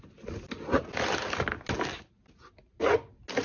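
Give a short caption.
Hands unboxing and handling packaging and products: a string of sharp taps and thunks on a cardboard shipping box and plastic cases, with several stretches of tearing and crinkling packaging and a few short pauses between them.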